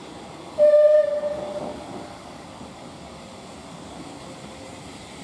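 Steam locomotive whistle: one short blast about half a second in, dying away over the following second, over a steady background hiss.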